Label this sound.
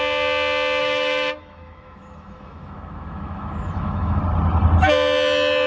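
locomotive horn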